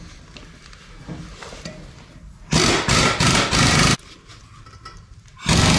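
Impact wrench hammering on a puller's screw to push a stuck shaft out through a tractor brake drum. There are a few short bursts about three seconds in, a pause, then a continuous run starting near the end.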